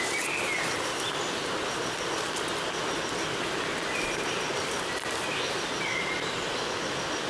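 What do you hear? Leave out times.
Outdoor woodland ambience: a steady hiss with several short bird chirps and a faint, high, evenly ticking insect-like trill. A few sharp clicks stand out.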